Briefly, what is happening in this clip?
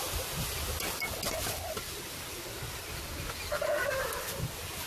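A metal spatula stirs cabbage and potatoes in a kadai (wok) over the fire.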